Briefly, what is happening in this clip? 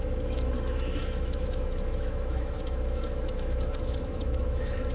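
Fishing boat's engine running steadily: a constant low rumble with a steady hum above it, and scattered small clicks.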